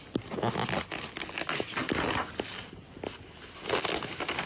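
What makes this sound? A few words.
book pages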